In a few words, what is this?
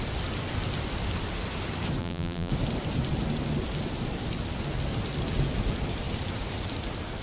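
rain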